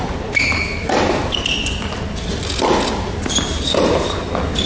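Tennis rally on an indoor hard court: the ball is struck by the rackets about once a second, with bounces between strokes, and players' shoes squeak briefly on the court surface.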